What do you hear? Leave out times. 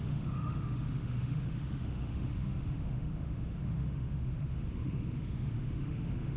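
Steady low rumble of city road traffic.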